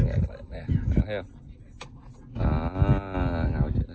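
A talk-radio broadcast plays through a car's speakers. A short word comes early, then a sharp click about two seconds in, then a voice drawing out a long sound for about a second, its pitch rising and falling.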